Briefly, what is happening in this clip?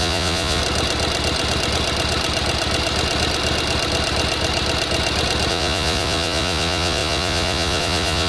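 Industrial sewing machine running continuously at a steady speed: a fast, even mechanical chatter with a steady high whine over it.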